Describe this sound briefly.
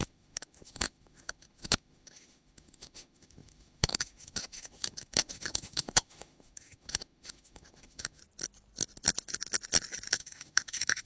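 Metal pick scraping and prying packed lint and dust out of an iPhone's Lightning charging port, close-miked.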